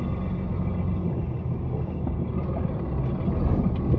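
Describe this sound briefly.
Truck engine running steadily as the truck drives slowly, heard from inside the cab.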